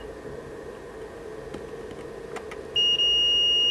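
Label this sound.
multimeter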